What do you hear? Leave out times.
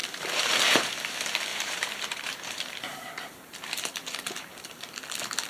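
Plastic poly mailer bag and clear plastic wrap crinkling and rustling as they are handled, with scattered short clicks.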